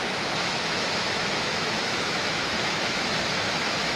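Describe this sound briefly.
Steady, loud rush of whitewater churning and falling between rocks, an even, unbroken noise with no let-up.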